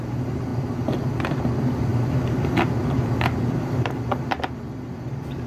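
Light plastic clicks and taps as an NMRA coupler height gauge is set on HO scale track and pushed against a model locomotive's coupler, about eight in all between a half and four and a half seconds in, over a steady low hum.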